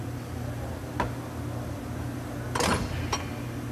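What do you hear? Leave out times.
Greenerd hand arbor press seating new U-joint bearing cups in a driveshaft yoke: a few scattered short clicks.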